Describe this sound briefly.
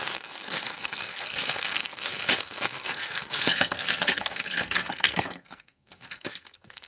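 Clear plastic bags of Lego Duplo bricks crinkling as they are handled and emptied, in two long stretches.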